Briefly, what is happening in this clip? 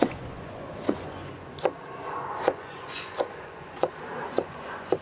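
A knife chopping on a wooden cutting board.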